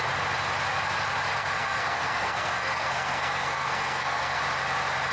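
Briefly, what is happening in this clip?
Harley-Davidson Heritage Classic 114's Milwaukee-Eight 114 V-twin starts with a sudden loud burst.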